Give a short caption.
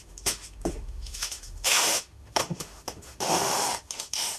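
Clear packing tape being ripped off its roll in several long, screeching pulls and pressed onto a cardboard box, with crinkling and rubbing as the tape is smoothed down. The strips bind the box tight so the structure is rigid.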